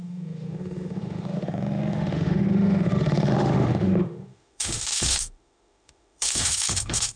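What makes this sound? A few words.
glass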